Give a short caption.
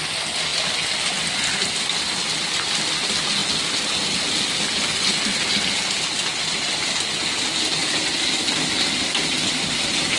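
Heavy rain falling steadily on leaves and shrubs, a dense hiss with scattered drop ticks.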